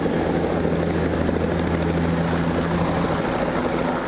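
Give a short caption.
Twin-turbine Eurocopter EC155 helicopter flying in low for a fast rolling landing: a steady rush of turbine and rotor noise, with humming tones from its Fenestron shrouded tail rotor.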